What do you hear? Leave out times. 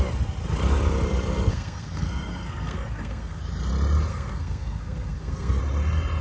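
Small motor scooter running at a distance as it rides across grass, with a low, uneven rumble that swells and fades several times.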